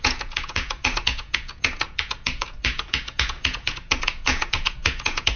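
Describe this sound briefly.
Fast typing on a MaxKeyboard Nighthawk Z-104 mechanical keyboard with clicky Cherry MX Blue switches, a dense run of sharp keystroke clicks.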